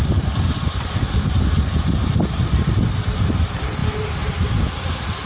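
Wind buffeting the microphone of a camera carried on a moving bicycle: a loud, ragged low rumble, with a few sharp knocks, the loudest about two seconds in.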